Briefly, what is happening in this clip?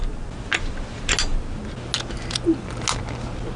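Metal XLR cable connectors being handled and plugged together, giving about ten light, irregular clicks and taps.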